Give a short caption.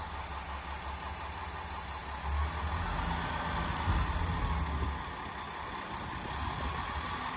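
Diesel engine of a JR KiHa 47 railcar idling steadily.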